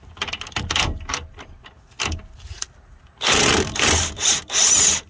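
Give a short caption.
Cordless impact wrench hammering out the two 17 mm bolts that hold a brake caliper bracket.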